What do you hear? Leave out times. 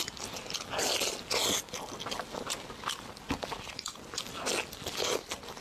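Close-miked biting and chewing of glazed spare ribs, meat being pulled off the bone.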